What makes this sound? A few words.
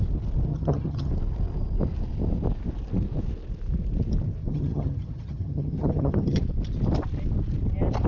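wind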